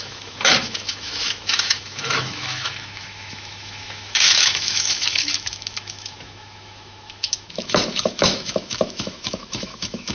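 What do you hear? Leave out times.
Kitchen cookware and utensils knocking and clattering in separate sharp knocks.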